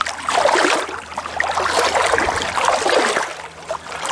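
Water lapping and sloshing in soft swells that rise and fall about every second or two, with a faint steady hum underneath.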